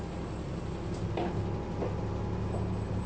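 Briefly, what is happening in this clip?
Bus engine idling while the bus stands still, heard from inside the saloon as a steady low hum.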